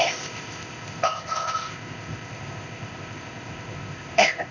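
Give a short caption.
Steady hiss of a gas burner under a wok of simmering broth, broken by several short coughs.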